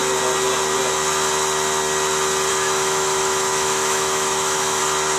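Steady, loud machine hum with several fixed tones, unchanging throughout.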